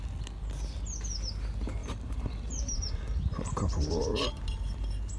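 A small songbird singing twice: short phrases of quick, high, descending chirps. A brief sharp knock comes about four and a half seconds in.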